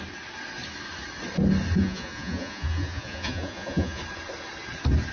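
Hands lathering and rubbing shampoo into an Alaskan malamute's soaked coat, with soft wet rubbing sounds. There are a few short dull thumps; the loudest comes about one and a half seconds in, a smaller one follows just after, and another comes near the end.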